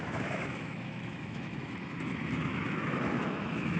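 Road traffic going by: a steady rumble of vehicle engines and tyres that grows a little louder in the second half.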